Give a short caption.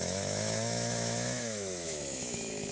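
Two-stroke chainsaw running at full throttle in long steady stretches.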